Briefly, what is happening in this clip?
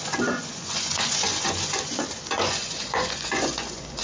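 Onion and capsicum pieces sizzling in hot mustard oil in a kadai as a spatula scrapes and lifts them out, with scattered sharp clicks of the spatula against the pan.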